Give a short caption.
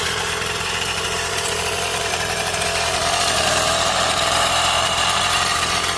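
Small two-stroke engine of a 1956 Husqvarna Novolette moped running on a stand with its rear wheel lifted.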